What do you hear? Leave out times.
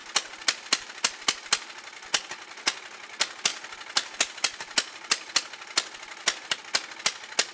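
Single-cylinder lawn tractor engine running at high revs because its governor is seized, a runaway the owner could not easily stop.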